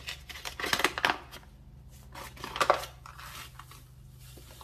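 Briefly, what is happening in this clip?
Caster sugar being measured out into a cup.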